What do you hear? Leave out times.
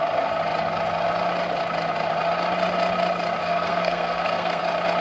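Small Buffalo Forge hand-crank forge blower, freshly restored, being cranked steadily so its fan spins with an even whirring hum.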